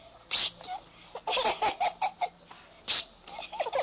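Baby giggling and laughing in short, choppy bursts, with two sharp breathy bursts between them, about half a second in and again about three seconds in.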